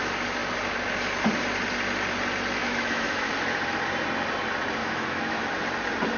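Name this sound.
tractor engine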